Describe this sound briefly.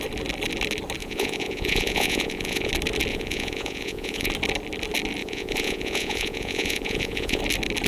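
Mountain bike rolling along a woodland trail: a steady rushing of tyres on gravel with wind.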